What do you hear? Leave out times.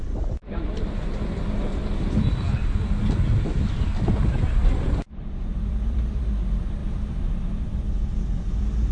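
Tour coach's diesel engine running, heard from inside the cabin as the coach pulls away and drives: a steady low drone.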